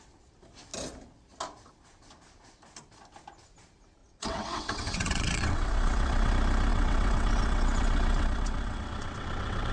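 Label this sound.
tractor engine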